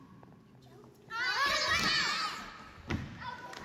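A group of young children shout together for about a second, their high voices overlapping. About three seconds in comes a single thud on the wooden floor.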